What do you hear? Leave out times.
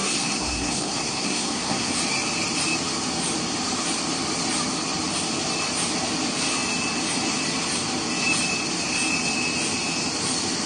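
Horizontal band sawmill running steadily as its blade rips lengthwise through a long neem log, a continuous machine noise of motor and blade in the wood.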